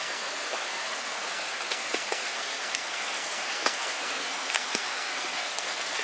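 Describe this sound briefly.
Shallow stream running and rippling over rocks, a steady rushing.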